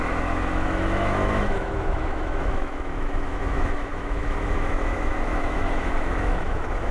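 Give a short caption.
Adventure motorcycle engine running under way, with wind and road rush over the microphone.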